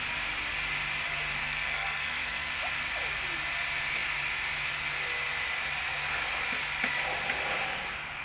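A steady hiss with a thin high whine that stops about six and a half seconds in, then a sharp click near the end.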